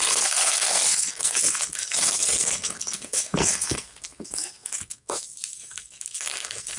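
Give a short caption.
Plastic bag and bubble wrap crinkling as a parcel is unwrapped by hand. The sound comes in irregular bursts with short pauses.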